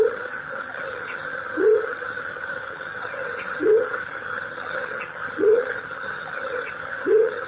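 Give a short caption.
Male Savage's thin-toed frog (Leptodactylus savagei) giving its advertisement call.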